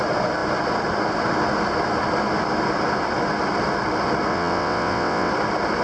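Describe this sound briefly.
Metal lathe running steadily with its four-jaw chuck spinning, the tool taking a facing cut across round stock as it feeds in toward the centre. An even machine hum with several constant tones and no change in level.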